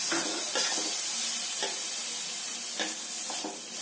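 Onion-tomato masala sizzling in oil in a stainless steel pot while a steel spoon stirs through it, the spoon scraping and tapping against the pot about once a second.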